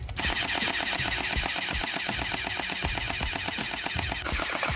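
Electric P90-style gel blaster firing full-auto in sustained bursts: a rapid, even rattle of shots.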